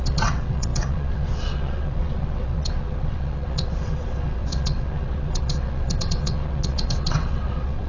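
Scattered clicks of a computer mouse and keyboard, many in quick pairs or short runs, with a thicker run of clicks in the second half. A steady low hum lies under them.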